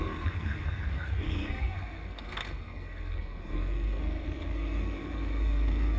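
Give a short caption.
Sodi rental kart engine heard from on board during hot laps.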